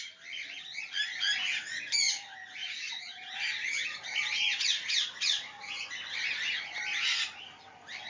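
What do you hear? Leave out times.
Many caged birds chirping and squawking at once in a dense, continuous chatter.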